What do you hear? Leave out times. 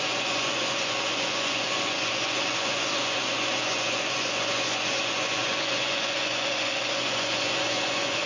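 Electric air blower running steadily, forcing air into a forge fire: a constant whine over a rushing hiss.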